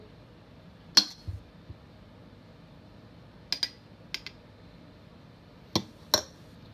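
Metal spoon clinking against a ceramic ramekin: several sharp, separate clinks, the loudest about a second in, then a pair near the middle and two more near the end.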